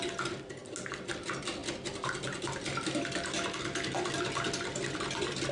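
Wire whisk beating runny wet batter ingredients in a glass mixing bowl: a fast, continuous, uneven clicking of the wires against the glass.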